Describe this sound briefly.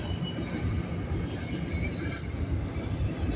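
Double-stack intermodal freight train passing close by: a steady rumble and clatter of the container well cars' wheels on the rails.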